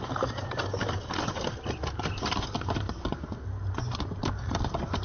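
Irregular light tapping and scuffling of pigeons moving about on the wooden loft boards and beams, over a steady low rumble.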